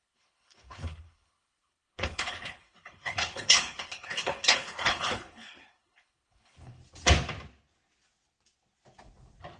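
Kitchen wall cupboard and the items in it being handled: a knock about a second in, a few seconds of clattering and knocking, then one sharp knock, the loudest, as the cupboard door shuts about seven seconds in.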